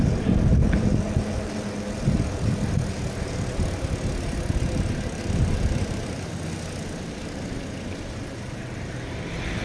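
Low, uneven rumble of a bicycle rolling along an asphalt street, easing off in the second half as it slows.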